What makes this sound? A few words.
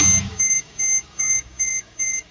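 car engine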